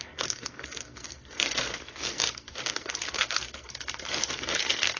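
Packaging of a set of false nail tips crinkling as it is handled, in quick, irregular crackles.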